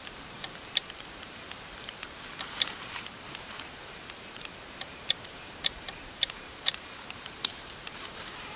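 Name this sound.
radio controls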